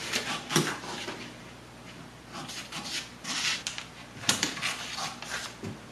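Scissors cutting through pattern paper: several short runs of crisp snips with paper rustling, and a brief pause about one and a half seconds in.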